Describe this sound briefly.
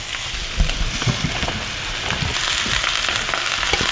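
Vegetables sizzling in olive oil in a frying pan as sliced red peppers, zucchini and carrot ribbons are tipped in and stirred with a wooden spatula, with scattered light clicks.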